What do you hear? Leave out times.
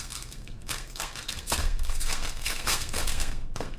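Foil trading card pack wrappers being torn open and crumpled by hand.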